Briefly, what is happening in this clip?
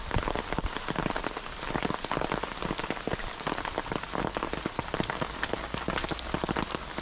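Steady rain falling.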